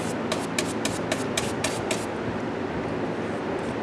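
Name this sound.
paint brush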